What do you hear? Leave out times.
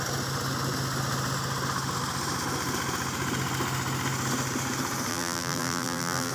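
Motorised corn sheller with twin blowers running steadily: a constant engine hum under a continuous whirring rush from the threshing drum and fans.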